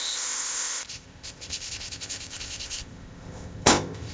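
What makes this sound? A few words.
buffing wheel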